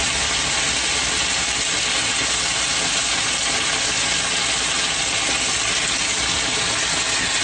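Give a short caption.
Oxtails searing in hot olive oil in a skillet: a steady sizzle, with the grease popping because of liquid from the meat in the pan.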